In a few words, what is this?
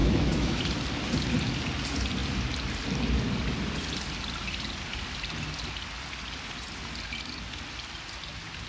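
rain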